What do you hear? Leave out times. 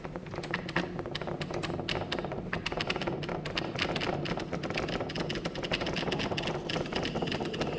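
Rapid, irregular tapping on a laptop keyboard over a steady low hum.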